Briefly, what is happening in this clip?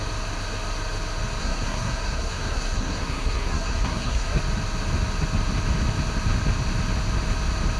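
Motorboat engine running steadily at speed while towing a water skier, with the rush of the boat's wake.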